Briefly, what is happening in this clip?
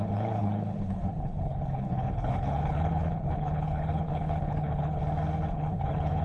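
Chevrolet C6 Corvette V8 exhaust through a Billy Boat PRT axle-back, heard close at the quad tips while driving.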